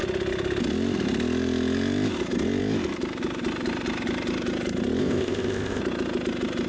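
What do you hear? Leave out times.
KTM 300 two-stroke dirt bike engine working at low speed. It revs up in short throttle blips and drops back toward idle again and again as it crawls over rough trail.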